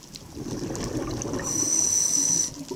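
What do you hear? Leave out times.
Scuba regulator breathing heard underwater: a short high hiss with each inhalation and a bubbling rumble from each exhalation.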